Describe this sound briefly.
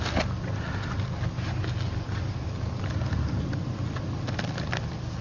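Plastic bags crinkling and a bread roll being pulled open by hand.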